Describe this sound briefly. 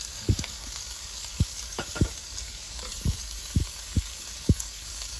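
Sliced cucumber and red onion sizzling steadily in a frying pan, with sharp pops at irregular intervals, about ten in all.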